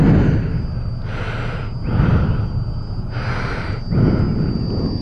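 A person's breathing close to a phone microphone: a noisy swell about once a second, over a low rumble and a faint steady high whine.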